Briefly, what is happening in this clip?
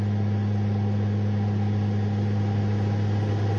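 Cabin drone of a small propeller plane in level flight: a steady engine-and-propeller hum with a strong low tone, heard from inside the cabin.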